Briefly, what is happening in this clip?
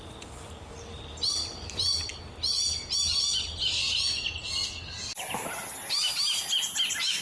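Sacred kingfishers calling.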